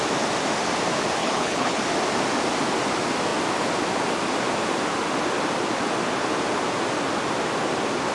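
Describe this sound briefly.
Water rushing steadily over a river weir.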